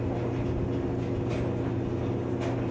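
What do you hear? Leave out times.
Steady low hum made of several held tones.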